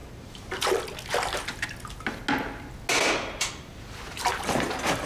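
Water splashing in a bucket as a football boot is washed by hand, in several uneven bursts, the loudest about two and a half seconds in.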